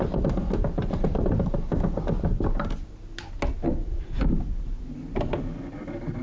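Handling noise from an antique gramophone: a rapid run of small clicks for about three seconds, then a few separate taps and knocks as the soundbox with its needle is lifted and held over the record.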